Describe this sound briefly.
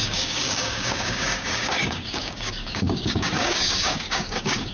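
Knife cutting through a thick styrofoam (EPS) insulation board along a straight edge.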